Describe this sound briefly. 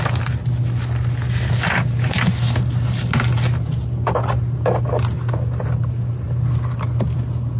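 Thin metallic transfer foil sheets crinkling and rustling as they are handled and laid out. There are three sharp clicks or taps spread through the handling, over a faint steady low hum.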